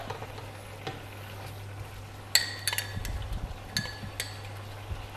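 A spoon scraping picada out of a glazed mortar and knocking against it, giving several sharp clinks with a short ring, most of them about two and a half and three and a half seconds in. A steady low hum runs underneath.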